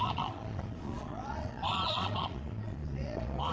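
A bird honking in short calls, three times about two seconds apart, over a steady low hum.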